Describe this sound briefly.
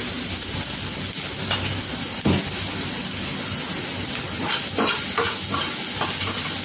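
Chopped onions and green chilli sizzling in oil in a non-stick frying pan.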